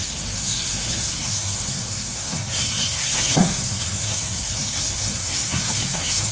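Steady outdoor background hiss with one short, falling animal call about three and a half seconds in, and a few faint high chirps around it.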